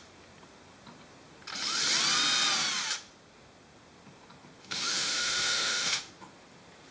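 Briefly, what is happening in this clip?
Hand-held power drill with a 9/64-inch bit boring pin clearance holes deeper into a G10 handle scale, a little at a time.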